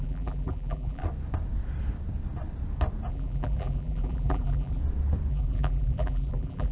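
A pen writing on a paper worksheet: irregular light ticks and scratches from the strokes, over a low steady hum.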